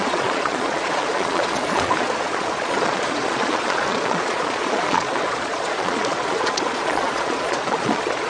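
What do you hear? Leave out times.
Flowing river water making a steady, even sound, with faint small splashes and gurgles scattered through it.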